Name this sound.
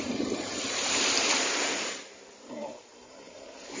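waves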